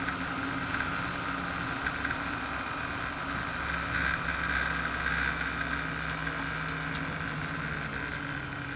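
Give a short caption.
Car engine running steadily at moderate revs, heard from inside the cabin over road and wind noise, with no hard revving.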